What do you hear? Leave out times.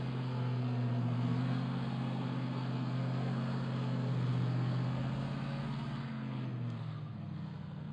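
Heavy truck engine revving hard under load as the truck grinds through deep mud.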